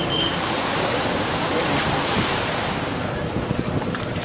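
Wind buffeting the microphone over a steady waterfront noise, with personal watercraft engines running at the race start area. A steady engine tone drops away about half a second in.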